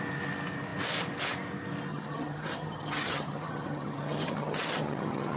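Steel knife blade scraping in short swishes, coming roughly in pairs every one and a half to two seconds, like strokes drawn back and forth along the edge.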